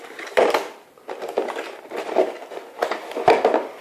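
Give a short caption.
Hands handling a cardboard trading-card box and its wrapped card packs: scraping and light knocks of cardboard, with pack wrappers crinkling and being torn open, in irregular short bursts.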